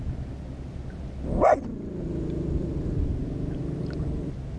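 A dog barks once, a single short bark about one and a half seconds in.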